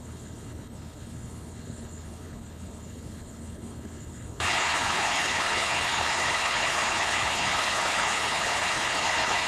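Water-cooled Radeon RX Vega 64 gaming PC under full benchmark load: a quiet steady hum with a faint high whine. About four and a half seconds in, it switches abruptly to the Vega 64's reference blower-style air cooler at full load, a much louder, steady rush of fan air, very loud.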